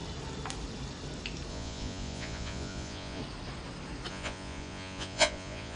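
Frozen chicken rolls deep-frying in a pan of oil on medium heat: quiet steady bubbling with scattered small pops from the oil, and one sharper pop about five seconds in.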